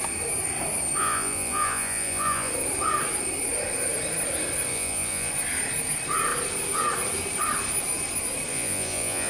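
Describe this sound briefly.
Brahminy kite calling from its perch.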